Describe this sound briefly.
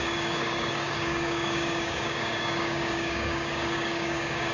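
Rival electric stand mixer running steadily, its twin beaters churning thick cake batter in a spinning stainless steel bowl: a constant motor hum and whir.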